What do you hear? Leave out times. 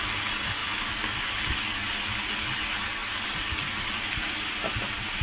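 Bok choy sizzling steadily as it stir-fries in a nonstick pan, the greens already wilted. A few light knocks come as wooden chopsticks turn the leaves.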